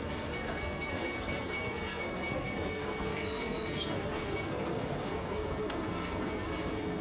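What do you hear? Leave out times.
Grand Canyon Railway stainless-steel passenger cars rolling past at close range: a steady rumble with wheels clattering over the rail joints and a thin, steady high tone running through it.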